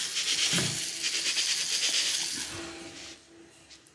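Mixed finch seed poured from a plastic tub into a plastic cage feeder: a steady rustling hiss of falling seed that fades out near the end.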